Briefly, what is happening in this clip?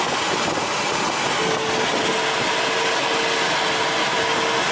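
Steady rush of air over the canopy of a Duo Discus glider, heard in the cockpit.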